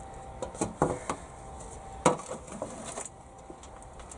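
Compost being shovelled out of a wheelbarrow with a garden tool: a few scrapes and knocks of the blade in the barrow and the soil, the sharpest a little over two seconds in.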